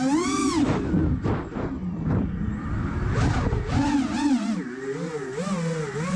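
The four brushless motors of an iFlight Nazgul Evoque F5 5-inch FPV quadcopter whining, their pitch rising and falling with the throttle. There is a sharp climb in pitch about half a second in.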